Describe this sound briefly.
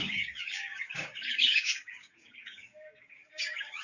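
Many caged budgerigars chattering and chirping at once, a continuous busy twittering with no pauses.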